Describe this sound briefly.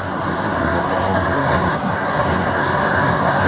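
Heavy diesel truck engines running steadily: a constant low drone under a broad rush of engine and road noise.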